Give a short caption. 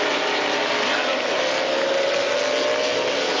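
Dozens of grand prix racing motorcycles from the MotoGP, Moto2 and 125cc classes ride by together in a pack. Their engines overlap at different revs, with pitches gliding up and down.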